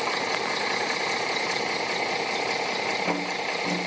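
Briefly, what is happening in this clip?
Boat-hauling truck's engine idling steadily, with a couple of brief knocks.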